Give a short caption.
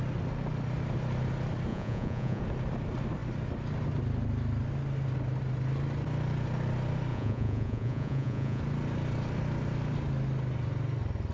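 ATV engine running steadily while riding along the trail.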